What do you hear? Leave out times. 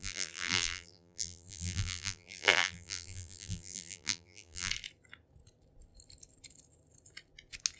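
A bar of soap being carved with a snap-off utility knife blade: many short, irregular crunching and scraping strokes as flakes and chunks break off and crumble away.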